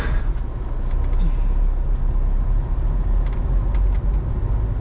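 Car driving along a road: steady low rumble of engine and tyres. A brief rushing noise comes about a third of half a second in.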